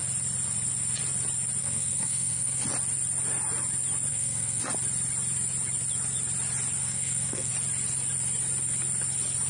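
Steady high-pitched chirring of insects in a rice paddy. A few sharp knocks and clicks come from handling rubber boots and a plastic knapsack sprayer.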